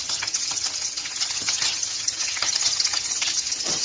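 Hot oil in a kadhai sizzling steadily, with fine crackling and popping, around mustard seeds, cumin, chopped ginger-garlic and green chillies frying as a tempering (tadka).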